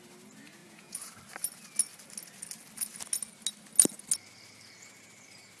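A quick run of light clicks and taps lasting about three seconds, the sharpest one a little after three and a half seconds in, followed by a faint steady high tone.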